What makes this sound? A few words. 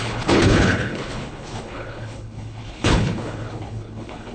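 boxing punches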